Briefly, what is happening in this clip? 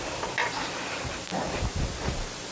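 Room handling noises.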